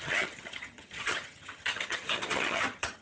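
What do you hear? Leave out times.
Clear plastic bag wrapping a boxing glove crinkling and rustling as it is handled and opened.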